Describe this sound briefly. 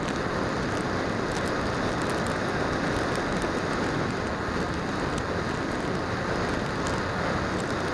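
Steady rush of wind and motor noise from an RC flying wing in flight, recorded on its onboard 808 #16 keychain camera's microphone.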